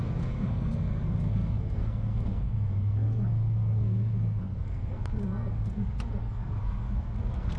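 The 1955 Chevrolet's engine running steadily under light throttle while driving slowly, heard from inside the cabin as a low, even drone that swells a little for a couple of seconds near the middle.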